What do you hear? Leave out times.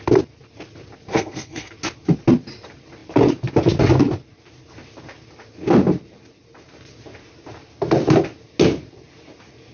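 Plastic storage containers, cans and packets knocking and clattering as they are lifted one by one out of a kitchen pull-out drawer.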